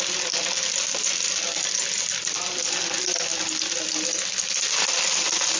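Bathua kebab patties sizzling as they are laid one by one into hot oil in a frying pan to shallow-fry, a crackling hiss with a few sharper pops. The sizzle grows louder near the end as more patties go in.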